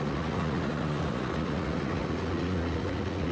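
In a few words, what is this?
freight train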